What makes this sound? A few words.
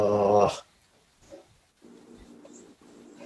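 voice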